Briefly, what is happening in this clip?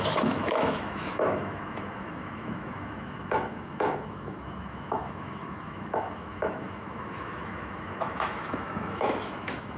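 Scattered sharp knocks and clicks on a tiled floor.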